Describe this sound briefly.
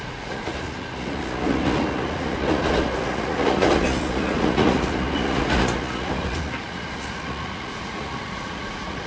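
Hankyu 8200 series electric train running at speed between stations: steady rolling noise with faint steady whining tones from its Toshiba GTO-inverter drive.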